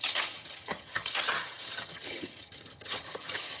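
Plastic packaging wrapper crinkling and rustling in the hands as it is pulled open, in irregular crackles that are loudest about one to one and a half seconds in.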